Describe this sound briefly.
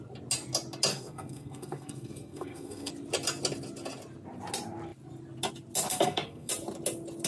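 Screwdriver clicking and scraping against the rusty metal housing and screws of an Ibico comb binding machine as it is taken apart.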